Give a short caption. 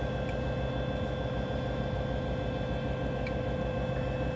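DRS Class 57 diesel locomotive's EMD 645 V12 two-stroke engine idling steadily while the locomotive stands, a low rumble with a steady whine on top.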